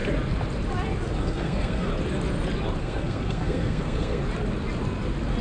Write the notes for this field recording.
hochbetrieb am feitga nachmittag, gesprächsfetzen, stimmen, schritte, soundmap nrw: social ambiences/ listen to the people - in & outdoor nearfield recordings